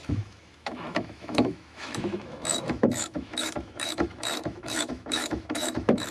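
Hand ratchet wrench being worked to turn a bolt: a knock and a few clunks, then from about two and a half seconds in a steady run of sharp ratchet clicks, about three a second.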